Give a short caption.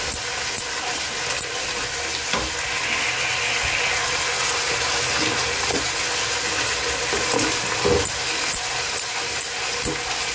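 Ground spice paste frying in hot oil in a pan, sizzling steadily while it cooks down and thickens. Irregular sharp clicks and taps of stirring against the pan come in clusters.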